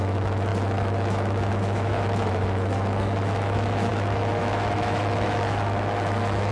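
Paramotor engine and propeller running steadily under power, a constant loud drone heard close up from the pilot's seat.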